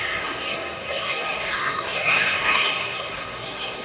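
A child's high-pitched voice calling and squealing without clear words in an indoor pool hall, loudest a little past halfway with a squeal that sweeps up and down. A steady low hum runs underneath.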